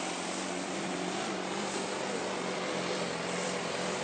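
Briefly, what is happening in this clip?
Diesel pickup truck engine at full throttle pulling a weight-transfer sled.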